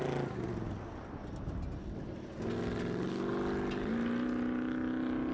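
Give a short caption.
Chevy Pro Truck race truck's engine running hard under acceleration.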